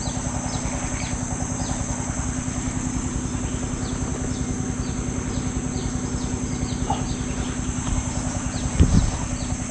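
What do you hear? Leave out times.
Tropical riverbank ambience.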